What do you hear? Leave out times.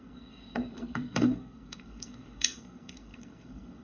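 Plastic parts of a DX XGeats Raise Buckle toy belt buckle being pressed, pulled apart and handled: scattered clicks and knocks.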